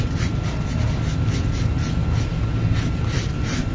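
Wooden pencil drawing on brown cardboard: faint, irregular scratchy strokes of the lead as it traces a curved outline.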